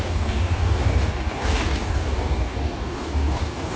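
Low, steady rumble of wind buffeting the microphone, with a couple of faint ticks.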